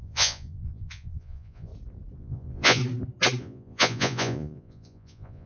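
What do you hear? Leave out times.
Tokarev TT12 semi-automatic 12-gauge shotgun firing Federal 1200 fps bulk target shells.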